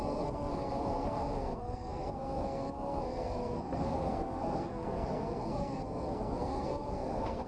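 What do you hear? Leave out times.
Parrot Disco's electric motor and pusher propeller whining in flight, the pitch wavering up and down with throttle changes, over steady wind rush on the onboard microphone.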